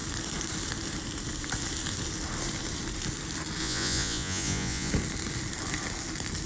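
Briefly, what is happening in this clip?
Chicken pieces sizzling on a wire grill grate over an open wood campfire, a continuous hiss with many small crackles and pops.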